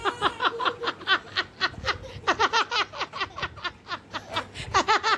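High-pitched laughter in a quick run of short 'ha' bursts, about five a second, each dropping in pitch. It thins out a little before four seconds and picks up again about five seconds in.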